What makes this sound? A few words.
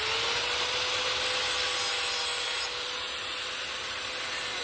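angle grinder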